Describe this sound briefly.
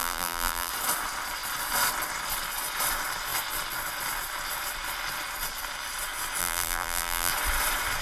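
Espresso machine steam wand stretching cold milk in a stainless steel pitcher, its tip held just under the surface: a steady, scratchy hiss with fine crackle as air is drawn into the milk, the stretching phase of milk frothing.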